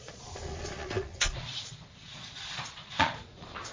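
Knocks and clatters of furniture being searched, cabinet doors and drawers being handled: two sharp knocks, about a second in and near the end, over faint rustling.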